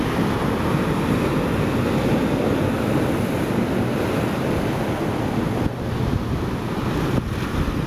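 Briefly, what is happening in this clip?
Ocean surf breaking and washing over a rocky beach, with wind buffeting the microphone.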